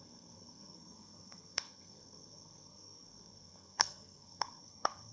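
Butter slime being squeezed and kneaded by hand, giving off short sharp clicks and pops: one about one and a half seconds in, then five more close together in the second half.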